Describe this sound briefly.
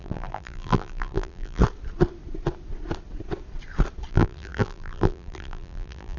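Close-miked biting and chewing of powdery freezer frost: a dense run of fine, crackling crunches.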